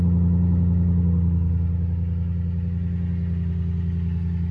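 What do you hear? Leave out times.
Toyota Tundra pickup's exhaust at a steady idle, still warming up after a cold start, heard close to the tailpipe as an even, low hum.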